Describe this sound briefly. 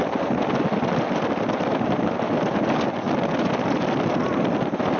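Strong wind buffeting the microphone in a steady, heavy rush, over the noise of breaking surf.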